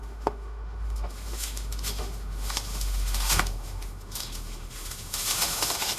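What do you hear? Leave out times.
Handling noise: scattered knocks and clicks with a low rumble as the phone is moved and things are handled on the desk.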